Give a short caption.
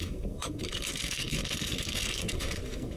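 Crinkling plastic bag of toy puzzle pieces being pulled out of a plastic capsule and handled.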